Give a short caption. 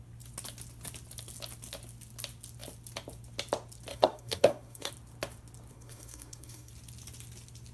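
A cat playing with a wand toy on a wooden floor, pawing, scrabbling and rolling: a burst of irregular taps and clicks.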